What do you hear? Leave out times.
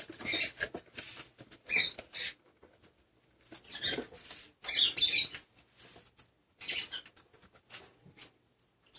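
A parrotlet digging and rummaging with its beak through loose seed in a clear plastic feeder, seeds rattling and scratching in irregular bursts with short pauses between.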